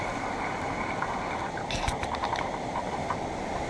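Steady rushing noise of rough sea surf churning and washing against the rocks below, with a few faint clicks about two seconds in.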